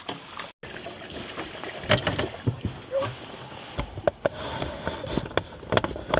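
Irregular knocks and clicks of gear being handled in a fishing boat, with a low wind rumble on the microphone from about four seconds in.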